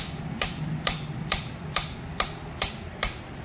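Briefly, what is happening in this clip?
Wood being chopped with a blade.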